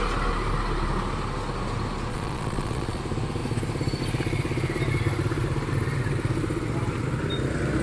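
A truck engine running steadily as the truck pulls away, with motorcycles going by.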